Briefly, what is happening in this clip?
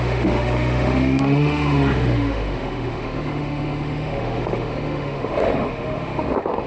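Lifted 4x4 truck's engine working under load as it crawls over rocks.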